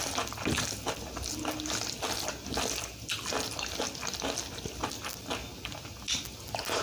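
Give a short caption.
Close-miked chewing of a handful of rice and dal.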